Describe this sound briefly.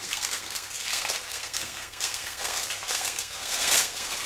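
A plastic poly mailer being torn open and crinkled by hand.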